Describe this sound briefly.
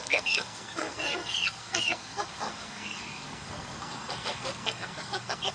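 A small flock of chickens foraging: young chicks peeping in many short calls that rise and fall in pitch, with low clucks from grown hens in among them.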